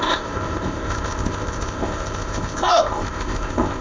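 A patrol boat's engine idling with a steady low rumble, under scattered voices. About three seconds in, a short loud call rises and falls in pitch.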